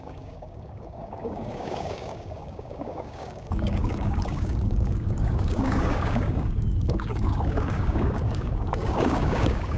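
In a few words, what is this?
kayak paddle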